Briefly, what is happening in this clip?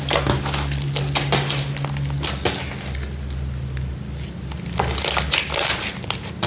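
Hands kneading and squeezing clear glitter slime packed with small foam beads: irregular sticky crackling and popping as the slime is pressed and pulled.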